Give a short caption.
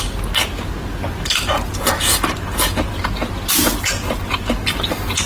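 A person chewing and smacking on braised pork trotter and rice close to the microphone: a run of irregular short clicks and smacks over a low steady hum.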